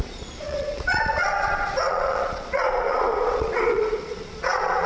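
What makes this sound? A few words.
dog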